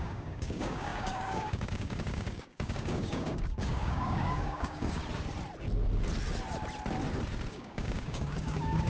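Sustained automatic gunfire in rapid, continuous bursts, mixed with car engines and wavering squeals at intervals from tyres.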